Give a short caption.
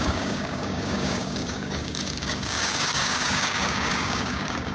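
Car-wash sponges soaked in detergent being squeezed by hand, the foam squelching and crackling with bursting bubbles. It comes in slow swells as the grip tightens and lets go, with a few sharp wet pops.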